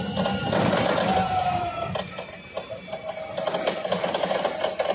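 A motor running steadily, a hum with a fast rhythmic chatter, with a brief loud knock about a second in.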